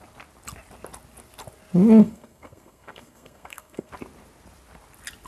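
Close-up eating sounds: small wet clicks and crunches of chewing and of fingers picking at fried carp and rice. About one and a half seconds in there is a short, loud hum of voice.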